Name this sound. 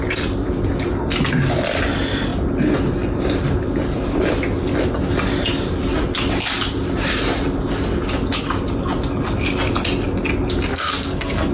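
dishes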